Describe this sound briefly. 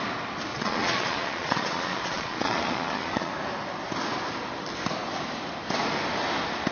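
Tennis rackets striking a ball back and forth in a volley-to-volley rally.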